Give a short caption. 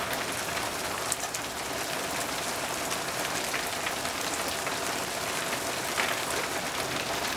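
Steady rain falling, with many scattered taps of single drops landing close by.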